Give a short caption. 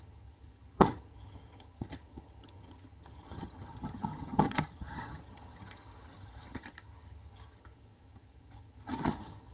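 Large cardboard box being cut open with a knife: scattered scrapes, rustles and knocks from slicing and pulling at the taped cardboard flaps.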